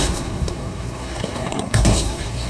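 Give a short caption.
A wire spider strainer stirring in a stainless pot of boiling water, knocking and scraping against the pot a few times.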